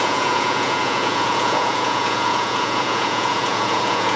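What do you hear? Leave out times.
Stainless steel circular vibro screen running, a steady mechanical drone from its vibratory motor and shaking sieve deck while it grades a fine white powder.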